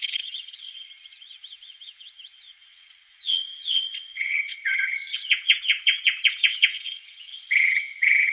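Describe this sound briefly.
Small songbirds singing: phrase after phrase of very rapid chirping trills mixed with short whistles.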